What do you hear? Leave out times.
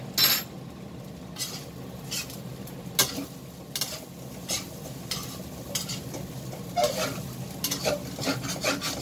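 Fried rice being stirred in a stainless steel pan with a metal spatula: the spatula scrapes and knocks against the pan over a light sizzle.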